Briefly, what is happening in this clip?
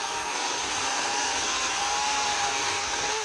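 Portland 14-inch 9-amp electric chainsaw starting up with a rising whine and running steadily as it cuts through a tree limb.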